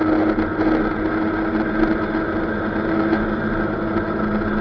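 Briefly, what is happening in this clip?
Motor scooter engine running steadily at highway cruising speed, a constant drone under wind and road noise.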